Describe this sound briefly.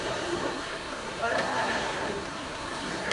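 Several people talking in a group, voices overlapping.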